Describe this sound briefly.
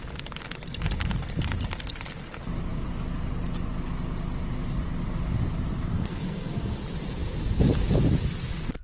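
Steady rushing of a camp stove burner under a pot of boiling water, with wind rumbling on the microphone.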